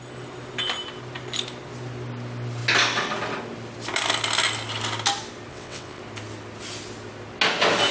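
Metal clanks and rattles of steel tool parts being handled as the valve seat puller is taken apart, with the hydraulic jack lifted off the puller shaft. There are several clatters, the loudest about seven seconds in, over a steady low hum.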